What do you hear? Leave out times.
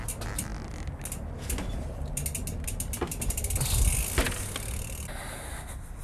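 Rapid, even clicking of an e-mountain bike's rear freehub ratchet as the bike is wheeled along, in a couple of quick runs, with a knock and some rattling as the bike is lifted down from the van floor.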